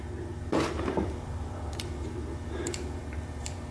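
Small metallic clicks of a screwdriver tip against the needle bearings and bore of a Muncie four-speed countergear: one sharper click about three quarters of a second in, then a few lighter ticks.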